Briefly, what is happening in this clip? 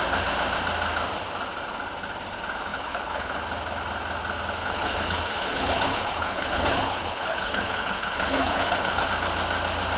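Diesel engine idling steadily on a railway shunting vehicle, with several brief louder swells.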